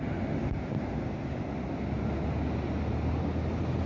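Steady rush of ocean surf breaking on a beach, with wind buffeting the microphone. Two sharp clicks under a second in.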